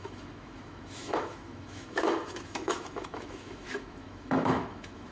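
About five sharp plastic clicks and knocks from handling the underside of a Xiaomi S10+ robot vacuum around its drive-wheel module during disassembly, the loudest a quick double knock near the end.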